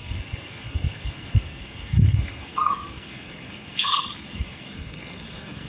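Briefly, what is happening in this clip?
Outdoor farm ambience.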